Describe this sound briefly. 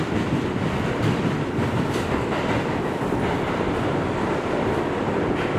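Interior ride noise of a Bombardier R62A subway car running at speed through the tunnel: a steady rumble of wheels on the rails with scattered clicks. The train passes through a station without slowing.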